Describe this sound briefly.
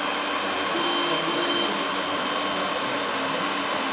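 Steady whirring of a 1:14.5-scale RC MAN 8x8 tipper truck's electric motors and hydraulics as its raised dump bed lowers and the truck drives off, with faint voices behind.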